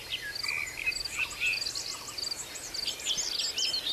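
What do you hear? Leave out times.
A chorus of birds chirping and trilling, fading in slowly from nothing and growing louder.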